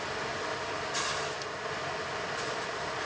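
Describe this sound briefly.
A steady machine hum, like a small motor running.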